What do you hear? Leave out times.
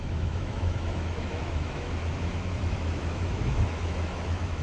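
Small waves washing onto a sandy beach in a steady wash of surf that swells gently now and then, over a low rumble of wind on the microphone.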